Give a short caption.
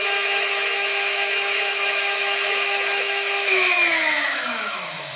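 CNC router spindle, an ELTE three-phase motor, running with a steady high-pitched whine while a small bit engraves a wooden block.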